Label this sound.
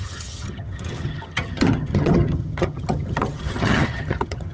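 boat hull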